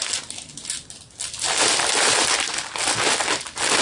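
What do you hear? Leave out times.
Plastic wrapping of a cross-stitch kit crinkling as it is handled to find the opening.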